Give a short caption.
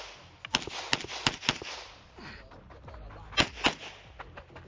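Rapid pistol gunfire from a red-dot-sighted competition handgun: a long string of sharp shots, many in quick pairs.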